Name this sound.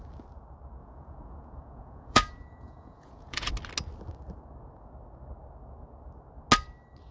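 air rifle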